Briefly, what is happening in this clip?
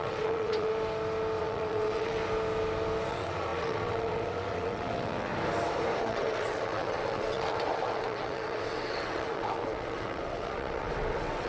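Hitachi Zaxis 350H excavator working while it digs and loads dirt. Its engine runs steadily with a constant whine that dips now and then, and there are a few scattered knocks.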